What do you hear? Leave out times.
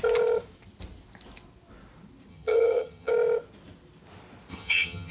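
Telephone ringback tone heard over a phone's speaker while a call waits to be answered.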